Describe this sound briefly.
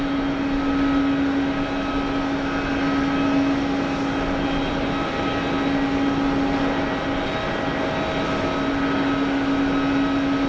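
Jet airliner engines at taxi idle: a steady whine over a rumbling roar, unchanging in level.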